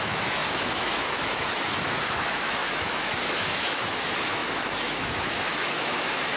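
Steady rushing noise of wind over the camcorder microphone, with a little low buffeting in the first moment.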